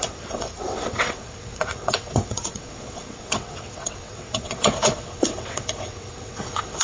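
Light, scattered clicks and taps of a wire being pushed up behind plastic interior trim panels, with a few sharper clicks spaced irregularly and soft rustling between them.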